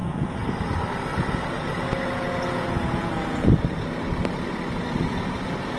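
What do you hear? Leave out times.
Engine of a self-propelled digestate spreader running steadily as the machine moves slowly, its pitch drifting a little.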